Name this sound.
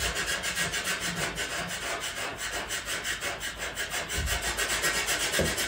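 pencil drawing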